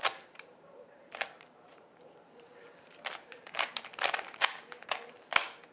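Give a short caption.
Plastic 3x3 Rubik's cube being turned by hand.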